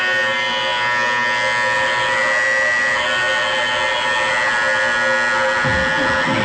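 Meditation drone: a dense, unchanging mass of many steady held tones sounding together. About five and a half seconds in, a low wavering sound comes in for about a second and stops.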